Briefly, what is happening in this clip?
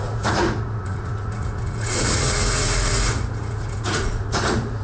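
Automatic template sewing machine running a pocket-opening cycle: a steady machine hum broken by frequent sharp clicks and clacks of its pneumatic parts.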